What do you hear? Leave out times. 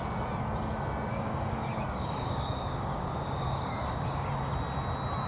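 Electric motor and propeller of a Durafly Tundra RC model plane whining in flight, heard against a steady hiss.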